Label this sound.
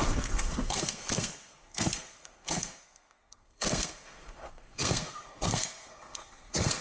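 shotgun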